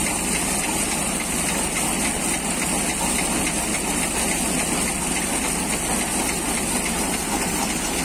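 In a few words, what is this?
thresher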